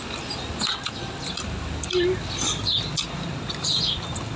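Eating at the table: scattered light clicks of chopsticks against a metal pan and bowls, with chewing.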